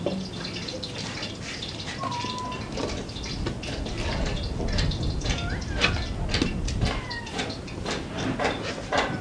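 Wooden spatula stirring a thick liquid in a metal cooking pot, with repeated clicks and knocks against the pot. Short chirping animal calls sound in the background, several times.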